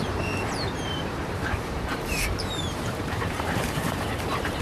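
White Swiss shepherd and dogo argentino puppies whimpering: many short, high squeaks, each falling in pitch.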